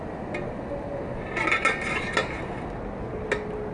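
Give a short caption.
Metal kebab skewers clinking as marinated beef is threaded onto them: a few sharp, short ringing clinks.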